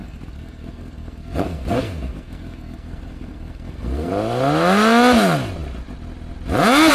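Motorcycle engine running at idle and revved: two short blips about two seconds in, one long rev that climbs and falls back around the middle, then two sharp revs near the end.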